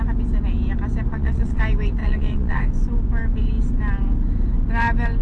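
Steady low road and engine rumble inside a moving car's cabin, with a person talking over it. A brief click right at the start.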